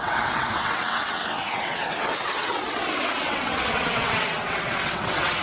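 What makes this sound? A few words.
model jet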